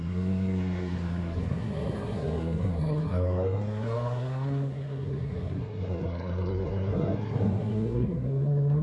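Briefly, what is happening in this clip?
Car engines revving and accelerating hard as several cars pull away one after another, the engine pitch climbing and dropping again and again with the gear changes.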